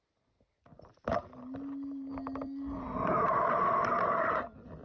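Handling noise from a phone camera being moved and set down on a floor mat. There is a sharp knock, then a steady low tone, then a loud scraping rustle that stops abruptly.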